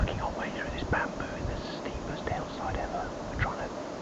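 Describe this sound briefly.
A man whispering, his words too soft to make out, over a faint steady background hiss.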